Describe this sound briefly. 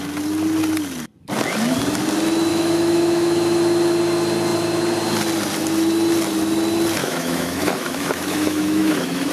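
Parkside PRM 1300 A1 electric rotary lawnmower's 1300 W motor running with a steady whine while cutting grass over 20 cm tall at the 60 mm height, its pitch wavering under the load.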